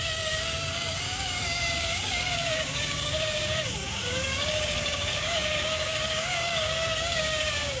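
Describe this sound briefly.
Electric motor and gear drive of a radio-controlled crawler truck whining, the pitch rising and falling constantly with the throttle, over a steady hiss.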